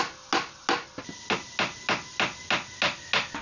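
Claw hammer tapping trim onto a wooden van bench seat, a steady run of sharp strikes at about three a second.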